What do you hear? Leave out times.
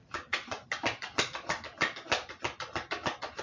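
Oracle card deck being shuffled by hand.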